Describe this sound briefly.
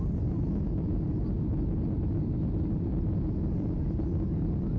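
Jet airliner cabin noise: engines and rushing air heard from a window seat over the wing, a loud, steady low rumble that does not change.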